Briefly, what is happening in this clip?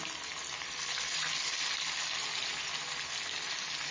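Masala-coated fish deep-frying in hot oil.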